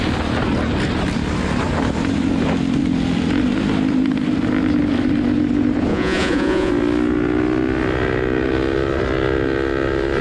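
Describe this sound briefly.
Motorcycle engine running at road speed, with wind on the microphone.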